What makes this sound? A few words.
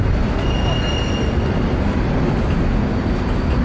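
tram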